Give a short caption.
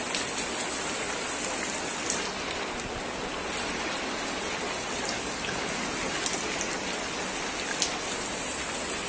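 Heavy rain falling steadily onto flooded ground and puddles, a continuous hiss dotted with scattered sharper drop taps.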